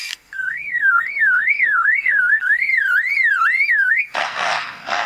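Superb lyrebird mimicking a car alarm: a wailing tone that sweeps up and down about twice a second. Just past four seconds in, it breaks off into a harsh, rasping noise.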